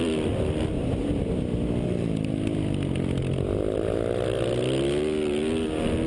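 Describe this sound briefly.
Stock Yamaha YZ450F's single-cylinder four-stroke engine heard onboard at race pace, its pitch climbing through each gear and dropping back at shifts and braking, over and over.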